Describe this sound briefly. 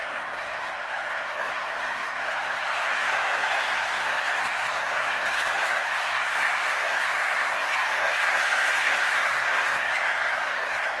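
Lionel O-27 three-rail toy steam locomotive running on its track.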